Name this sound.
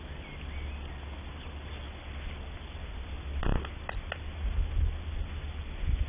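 clicks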